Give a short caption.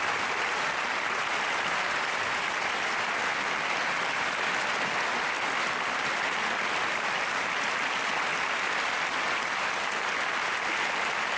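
Concert audience applauding in a steady, unbroken round of clapping.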